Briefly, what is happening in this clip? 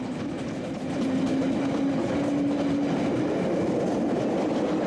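London Underground 1962 Tube Stock train running through the station without stopping. Its wheels clatter over the rail joints, growing louder as it draws level and passes, with a motor hum that rises in pitch.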